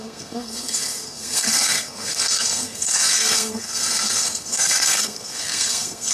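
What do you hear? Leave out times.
A scythe being whetted.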